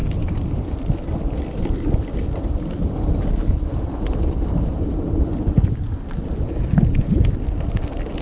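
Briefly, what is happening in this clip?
Mountain bike rolling downhill on a gravel and tarmac track, its tyres and frame giving scattered small clicks and rattles, under a heavy rumble of wind on the microphone.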